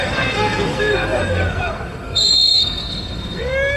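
A referee's whistle blows once, short and loud, about two and a half seconds in: the signal for the penalty kick to be taken. Men shout on the pitch before and after it.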